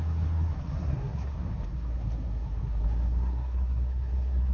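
Diesel engine of an old bonneted Scania truck running, heard inside the cab. About a second in its steady hum breaks up unevenly for a couple of seconds, then settles into a steady, louder run.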